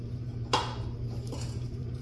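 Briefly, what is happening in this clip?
Scattered metal clinks and clanks as hand tools and the chrome exhaust pipe of a 1974 Honda CB450 are worked loose and handled.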